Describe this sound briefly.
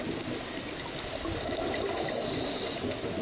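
Scuba diver breathing through a regulator underwater.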